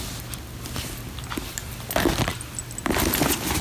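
A hand rummaging among items inside a handbag: mostly quiet at first with one click, then rustling and sharp clicks growing louder near the end as things are moved about in the bag.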